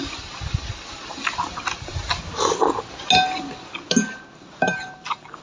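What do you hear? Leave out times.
A person eating noodle soup with mouth sounds of slurping and chewing, and a metal spoon and fork clinking against a ceramic bowl. Some clinks ring briefly.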